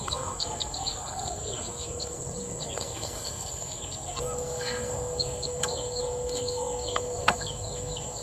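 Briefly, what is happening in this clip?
Chickens clucking and calling, with a steady stream of high, quick chirps and a constant high-pitched hiss behind them; a few sharp knocks cut through.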